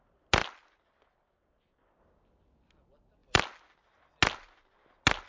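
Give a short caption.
Lignose Einhand .25 ACP pocket pistol firing single shots, each a sharp crack with a short echo.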